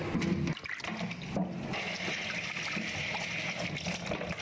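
Kitchen spray-head tap running water onto leafy greens in a plastic colander at a sink, the water splashing over the vegetables. The flow gets louder and steadier about two seconds in.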